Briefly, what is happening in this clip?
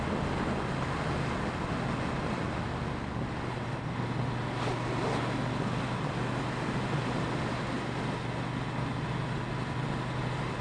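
Motorcycle engine running steadily at highway speed, about 60 mph, with wind rushing over a helmet-mounted microphone.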